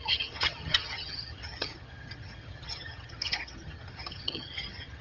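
Footsteps on grass scattered with dry fallen leaves: short crunches and rustles at irregular intervals, over a low rumble of wind on the microphone.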